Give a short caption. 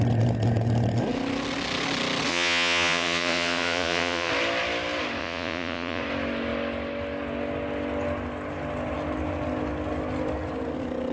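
Vintage front-engine fuel dragster's engine.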